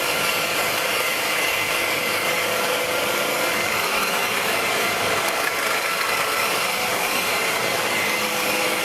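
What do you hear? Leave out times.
A few clicks.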